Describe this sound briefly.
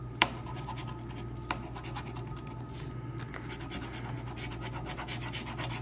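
A coin scraping the scratch-off coating from a lottery ticket: quick, continuous scratching strokes, with a few sharper ticks.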